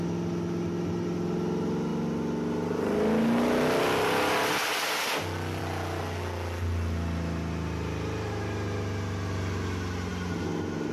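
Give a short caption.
Cammed 6.0-litre LS V8 in a 1994 GMC Sierra pickup running on a chassis dyno.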